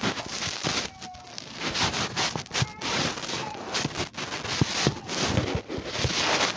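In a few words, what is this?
handling noise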